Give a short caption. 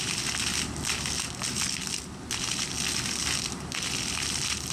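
Water and trapped air spitting out of the open end of a geothermal loop flush hose and splashing onto pavement, a steady rush broken by many irregular pops as air pockets are purged from the loop.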